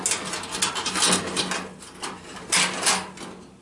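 Thin wire and chicken wire rattling and scraping against a galvanized sheet-metal duct as they are handled: quick runs of small metallic clicks and scrapes, thinning out toward the end.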